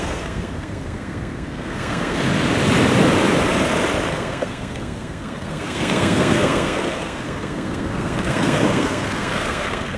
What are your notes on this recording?
Small waves glide over a rocky beach.